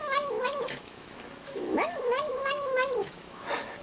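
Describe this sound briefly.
Domestic cat making a warbling moan while it eats.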